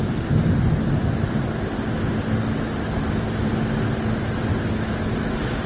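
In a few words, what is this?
rainstorm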